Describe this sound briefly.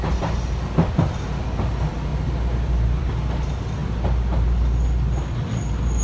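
Chikuho Electric Railway 3000-series electric car at speed, heard through open windows. Its nose-suspended traction motors are growling, with a deep rumble that swells and fades.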